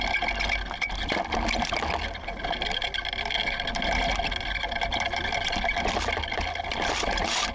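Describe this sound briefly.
Small off-road buggy driven over rough dirt: a steady whine from its drive over a low rumble, with constant rattling and sharp knocks from the chassis and wheels on the bumpy ground.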